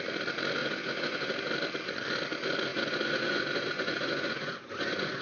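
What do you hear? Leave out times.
Electric mini food chopper grinding toasted grated coconut fine.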